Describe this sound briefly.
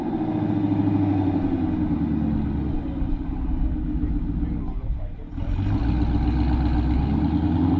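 A Ford Mustang's engine revving up and down again and again through an autocross course, with wind gusting on the microphone mounted on the outside of the car.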